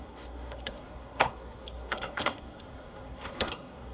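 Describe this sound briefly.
Scattered metallic clicks, taps and knocks of hands and tools on A/C hose and pipe fittings as they are fitted and tightened at the condenser, a dozen or so, irregular and sharp, over a steady background hum.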